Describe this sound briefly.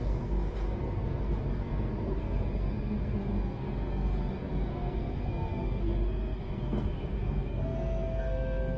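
Singapore MRT train running between stations, heard from aboard.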